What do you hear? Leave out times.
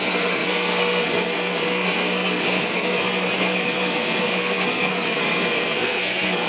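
Countertop blender running steadily, blending a pumpkin protein smoothie, with a steady motor whine.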